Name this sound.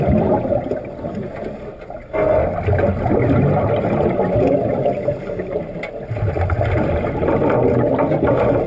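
diver bubbles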